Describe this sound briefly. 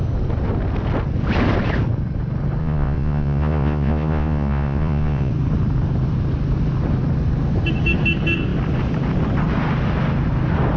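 Royal Enfield Meteor 350's single-cylinder engine running at road speed under steady wind rush on the microphone.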